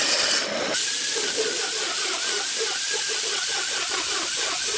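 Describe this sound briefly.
Woodworking power tool running.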